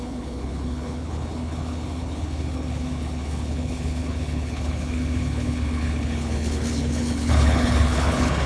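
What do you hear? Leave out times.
Large Fendt tractors hauling silage trailers, their diesel engines running steadily as they drive.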